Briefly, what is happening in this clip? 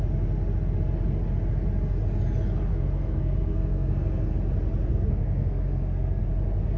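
Peterbilt 579 semi tractor driving along: a steady engine and road rumble with no change through the stretch.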